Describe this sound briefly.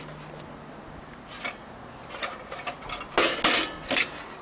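Sunnie Miss tin toy toaster being handled and turned over, its thin metal body clattering in irregular sharp clicks and knocks, some with a brief metallic ring.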